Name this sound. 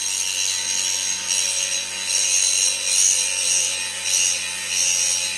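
angle grinder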